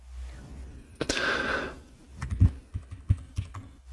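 Computer keyboard keystrokes, a scattered handful of separate clicks while editing code, with a short soft hiss about a second in.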